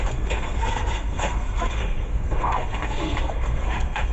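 Sticker sheets and paper rustling and crinkling as they are handled and sorted by hand, in short scattered rustles over a low steady hum.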